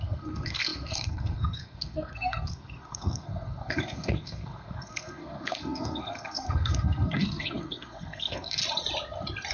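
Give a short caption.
Light, irregular splashing and dripping of water, with a low rumble that comes and goes.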